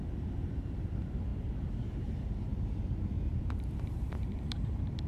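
Steady low outdoor rumble, with a few short, sharp clicks about four to five seconds in.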